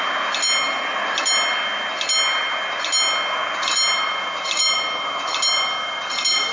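Level crossing warning bell striking over and over, about one ring every 0.85 s, each strike ringing on, to warn that a train is coming. Near the end a low whine rises and then holds, as the barrier motors start lowering the booms.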